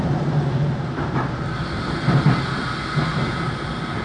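Berlin S-Bahn electric train running along an elevated line, heard from inside the carriage: a steady rumble of wheels on rail, with a low hum that fades early on. Two brief knocks come about a second and two and a half seconds in.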